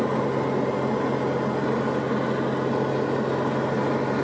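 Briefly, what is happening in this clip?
Diamond DA40 single-engine light aircraft's engine and propeller at high takeoff and climb power, heard from inside the cabin as a loud, steady drone.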